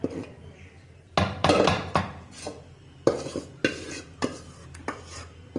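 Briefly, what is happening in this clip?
Metal spoon scraping and knocking against steel cookware as chicken masala is spooned out of a pan onto a layer of rice.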